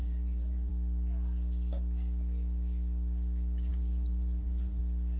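Steady low electrical mains hum with a row of overtones, unchanging throughout, with a faint knock about one and a half seconds in.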